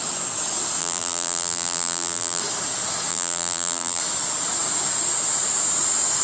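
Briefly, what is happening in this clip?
Cicadas singing in a loud, steady high-pitched chorus over a constant rush of outdoor background noise.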